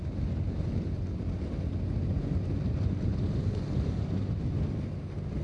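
Motorcycle running steadily at road speed, heard on board with wind rushing over the microphone.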